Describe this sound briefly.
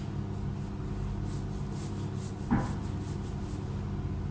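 Fingertips rubbing and scratching through hair and scalp during a scalp massage: faint repeated rustles over a steady low hum.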